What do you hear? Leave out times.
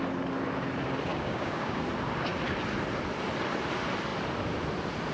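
Speedboat engine of a rigid inflatable boat running at speed with a steady drone over wind noise on the microphone.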